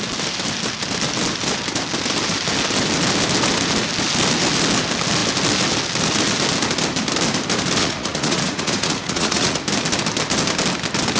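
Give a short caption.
A fireworks display: a dense, continuous barrage of crackling and popping shells going off in rapid succession.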